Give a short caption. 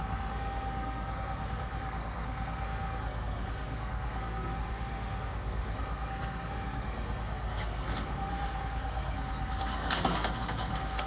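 Sterling L7500 grapple truck running steadily while its hydraulic knuckle-boom grapple is worked.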